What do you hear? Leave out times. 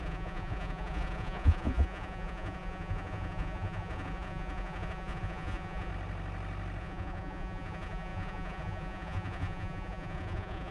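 John Deere 4066R compact tractor's diesel engine idling steadily, with a couple of light knocks.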